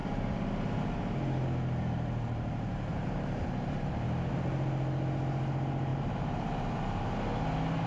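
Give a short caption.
Boat engine running steadily at speed, its low pitch wavering up and down a little.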